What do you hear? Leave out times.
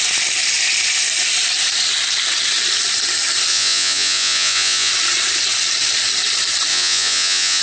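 Egg-washed fish fillets frying in a pan: a steady sizzle.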